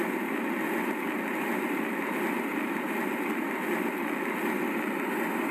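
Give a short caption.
A loud, steady droning noise, like heavy static or rumble, from the audio of an eerie found-footage clip. It starts and cuts off abruptly.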